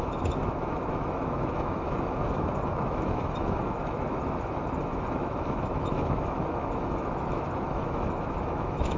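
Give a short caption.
Steady road and tyre noise of a car driving at motorway speed, heard from inside the car.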